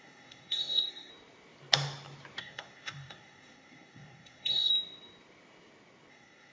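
Beeper of an Agilent/Keysight U1273AX handheld multimeter sounding two short high beeps about four seconds apart as the meter powers up, with a few sharp clicks in between.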